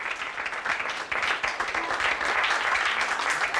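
Audience applauding by hand, the clapping growing a little louder about half a second in and holding steady.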